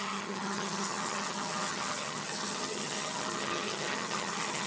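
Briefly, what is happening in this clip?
A pack of Rotax 125cc two-stroke kart engines racing past, several engines at once, their notes rising and falling as the karts brake for corners and accelerate out.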